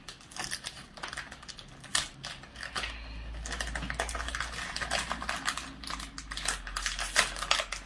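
Foil wrapper of a Pokémon card booster pack being torn open and crinkled by hand, a dense run of quick small crackles and rustles.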